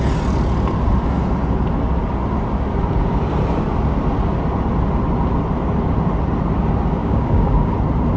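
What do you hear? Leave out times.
A car driving.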